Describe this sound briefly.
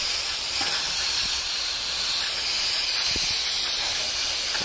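Aerosol can of Berryman B-12 Chemtool carburetor and throttle body cleaner spraying in a steady hiss through its extension straw into a dirty throttle body bore, starting abruptly.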